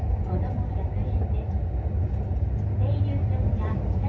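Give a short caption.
Sapporo streetcar A1100 'Sirius' low-floor tram running, heard from inside the car: a steady low rumble of wheels on rail and running gear.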